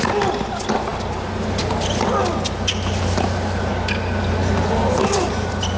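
Tennis ball struck back and forth by rackets in a rally, a sharp pop every second or so that begins with a serve, over a steady hum of a large stadium crowd.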